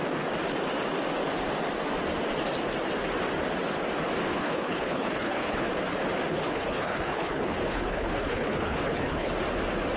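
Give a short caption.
South Platte River running past, a steady rush of flowing water.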